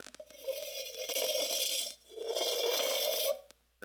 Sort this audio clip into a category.
Sound effects > Objects / House appliances